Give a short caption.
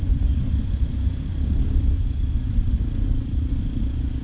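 AJP PR7's single-cylinder engine running as the motorcycle slows on a gravel track, under a heavy low rumble of wind buffeting the microphone.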